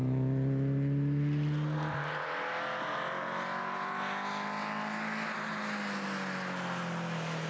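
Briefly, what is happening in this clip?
Volvo 122S rally car's four-cylinder engine revving hard at speed, its pitch climbing through each gear and dropping at the shifts and as it slows for corners, again and again.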